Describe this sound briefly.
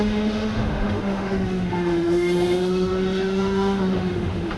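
Mini ROK kart's 60cc Vortex two-stroke engine at racing speed.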